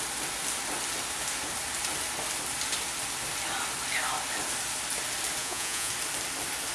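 Vegetables (onion, garlic, tomato and kale) sizzling steadily in a frying pan, with a few faint utensil clicks.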